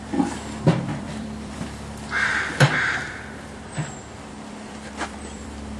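Wooden beehive boxes and frames being handled while an open hive is worked: a handful of sharp knocks and clicks, the loudest a little under two and a half seconds in, over a steady low hum. A short harsh call sounds about two seconds in.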